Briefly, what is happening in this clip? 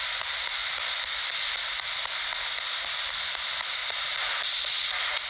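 Radio static from a spirit box sweeping through stations.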